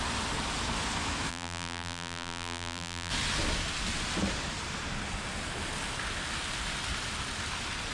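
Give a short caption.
Steady city traffic on a rain-soaked avenue: cars and buses passing, with tyres hissing on the wet asphalt.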